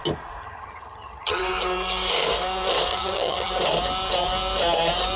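Cordless stick blender switched on about a second in, its motor whirring steadily as the blade chops wild garlic, pine nuts and olive oil into pesto in a small plastic beaker. The sound swells about twice a second as the blade bites into the mixture. A few light clicks come before it starts.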